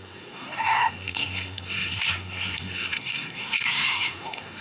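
A domestic cat meowing a few short times, mixed with sharp clicks, the loudest a little past two seconds in.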